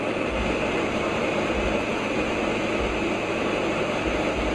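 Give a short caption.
Ninja countertop blender running steadily at full speed, blending frozen mango, frozen pineapple, banana and soaked almonds into a smoothie.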